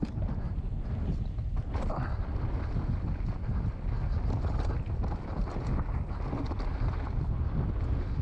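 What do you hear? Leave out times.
Wind buffeting a helmet-mounted GoPro Hero9's microphone as a mountain bike descends a dirt trail at speed, with knobby tyres rolling over dirt and the bike clattering over bumps in a few sharp knocks.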